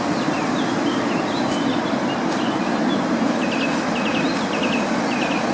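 Steady rush of flowing river water, with small birds chirping over it; a quick run of repeated chirps comes about halfway through.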